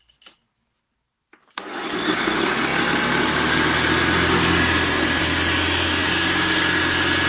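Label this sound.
vacuum cleaner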